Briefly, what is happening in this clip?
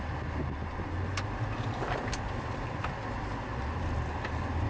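Road and engine noise inside the cabin of a moving third-generation Acura TL: a steady rush of tyre and wind noise.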